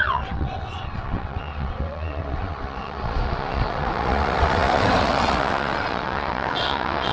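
A short siren whoop at the start, then vehicles driving past close by on the road: tyre and engine noise swells as a police 4x4 approaches and peaks as a car passes near the end.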